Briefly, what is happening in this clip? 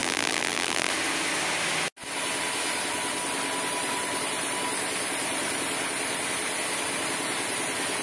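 Sawmill saw running steadily and loudly as a teak block is fed through it, a dense, even machine noise with a faint hum underneath.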